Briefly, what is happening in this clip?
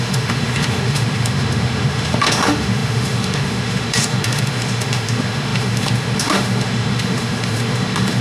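Metal spoon stirring a thick coconut-milk mixture in a stainless steel pot, striking the pot with sharp clinks several times.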